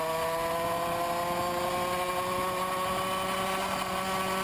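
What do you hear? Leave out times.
Tuned 70cc two-stroke engine of a Puch Maxi racing moped at high revs, heard on board. Its pitch climbs slowly along the straight.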